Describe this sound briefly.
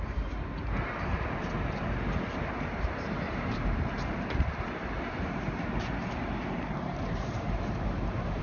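Steady low rumble of a GO Transit diesel train standing at the platform with its doors open.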